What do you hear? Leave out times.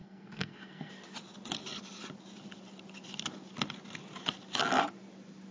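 Clear plastic CPU clamshell packaging being handled and pried open: irregular crinkles and clicks.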